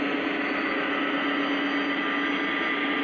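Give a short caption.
Lionel model diesel locomotives, led by a Union Pacific ES44AC, running past with a steady rumble of wheels on the track and the engine sound from their onboard sound systems.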